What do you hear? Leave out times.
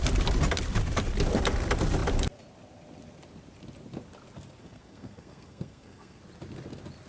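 Electric trike towing a bicycle caravan over a bumpy forest track, heard from on board: a loud low rumble with many rattles and clicks.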